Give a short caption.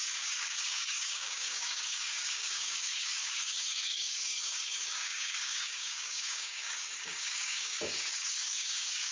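Shredded cabbage, carrot and capsicum sizzling steadily in a non-stick frying pan as they are stir-fried to cook off their water.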